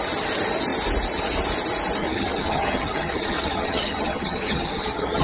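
A chorus of field insects in the grass, a steady high-pitched trill that pauses briefly about once a second.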